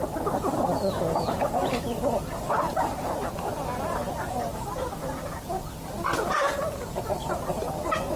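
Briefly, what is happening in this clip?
A flock of backyard chickens clucking steadily.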